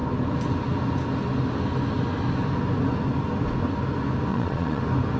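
Rec-Tec pellet grill's combustion fan running steadily with the pellet fire established, a continuous low drone as the grill comes up to temperature.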